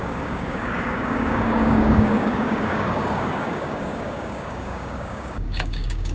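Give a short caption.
Cars passing one after another on a road, tyre and engine noise swelling and fading with each.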